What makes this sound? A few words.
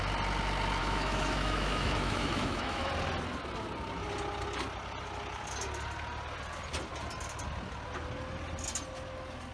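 tractor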